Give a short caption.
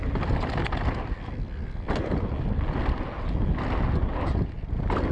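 Wind rushing over the microphone of a mountain biker's action camera while riding a dirt trail, with the rumble of knobbly tyres on dirt and frequent short rattles and knocks from the bike over bumps.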